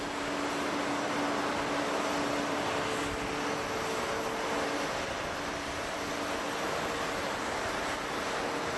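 Jet noise from an ANA Boeing 787's Rolls-Royce Trent 1000 turbofans as the airliner rolls along the runway: a steady rush with a few faint steady hum tones underneath.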